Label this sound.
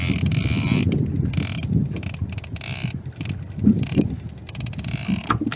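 fishing reel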